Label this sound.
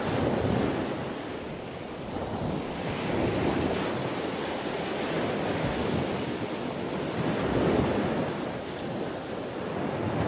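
waves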